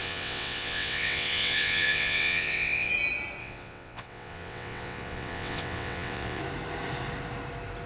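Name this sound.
train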